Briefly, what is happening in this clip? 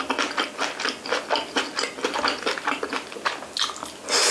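Chewing of pork belly and stir-fried kimchi: a steady run of small wet clicks and crunches from the mouth.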